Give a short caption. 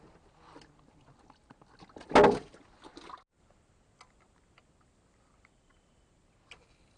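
Knocks and thumps against the hull of a small wooden plank boat.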